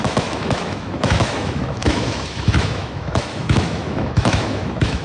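Aerial fireworks display: shells bursting in quick succession, sharp bangs about three or four times a second at uneven spacing over a continuous background rumble and hiss.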